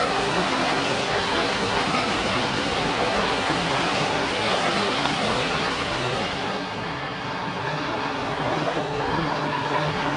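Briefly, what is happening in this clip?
Open-cockpit Clubman racing car at speed.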